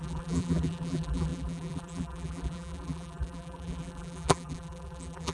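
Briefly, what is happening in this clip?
Soccer ball dribbled on grass.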